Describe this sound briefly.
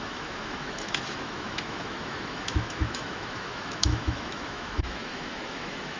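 Small handling noises as cooked fish is pulled apart by hand over a pan: scattered sharp clicks and a few soft low thumps over a steady hiss.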